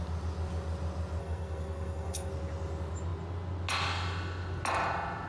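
Excavator diesel engine running with a steady low throb, and near the end two ringing metallic clangs about a second apart as steel rails are gripped and lifted.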